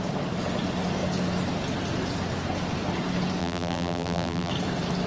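Steady, even rushing hiss with a low hum underneath, unchanging throughout, with no distinct clicks or handling sounds.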